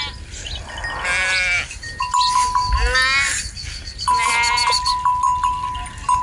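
Sheep bleating, about four calls spaced roughly a second apart, over a steady high ringing tone broken by regular clinks.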